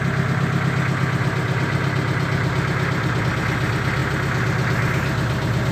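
A small boat's engine running steadily, a constant low hum with no change in speed.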